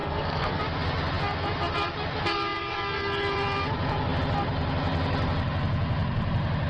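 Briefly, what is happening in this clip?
Old FNM truck's diesel engine running at road speed, heard from inside the cab as a loud, steady low drone with road noise.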